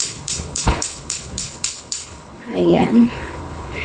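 Gas stove burner's electric igniter clicking rapidly, about four sharp clicks a second for roughly two seconds until the burner lights, with one louder low thump about a second in.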